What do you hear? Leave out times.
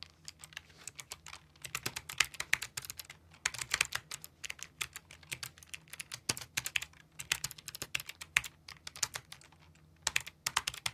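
Typing on a mechanical gaming keyboard.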